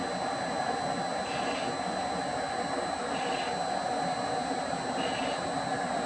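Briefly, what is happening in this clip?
HiPower metal lathe running steadily, spinning a large faceplate-mounted workpiece.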